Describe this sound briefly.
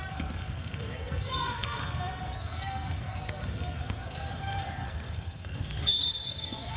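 Sound of a basketball game on a hardwood gym court: players' voices calling out over one another, a basketball bouncing and sneakers squeaking, over a steady low rumble.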